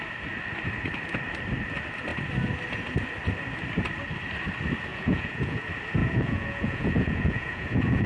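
A horse cantering on an arena surface, its hoofbeats heard as irregular muffled thuds, about two to three a second. Wind rumbles on the microphone, swelling louder near the end, over a steady high tone.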